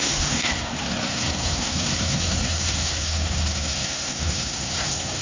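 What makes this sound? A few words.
sparkler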